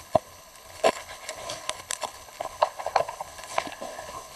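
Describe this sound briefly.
Scattered sharp clicks and knocks from a storm door being handled and pushed open.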